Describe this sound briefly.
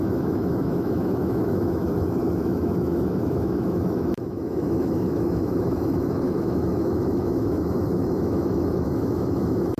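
The fire of a DIY kiln running hot during cupellation of a lead button, a loud, steady rushing noise.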